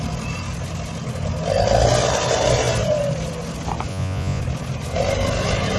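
Diesel engine of a JCB backhoe loader running steadily, growing louder for about a second around two seconds in and again near the end as the machine works.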